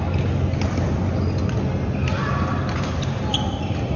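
Badminton rally: several sharp racket-on-shuttlecock hits about a second apart, with short squeaks of court shoes on the mat, over a steady low hum of the hall.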